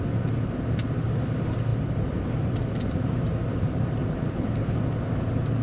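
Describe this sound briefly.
Steady low engine hum and road noise of a moving motor vehicle, with a few light clicks.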